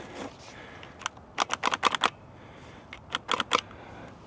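Oregon CS1500 electric chainsaw's trigger switch clicking in two quick clusters with the motor silent: the saw won't run because its chain brake has tripped.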